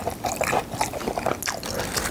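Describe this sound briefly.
Close-miked chewing and biting of gwamegi, half-dried fish, eaten with raw greens and green onion.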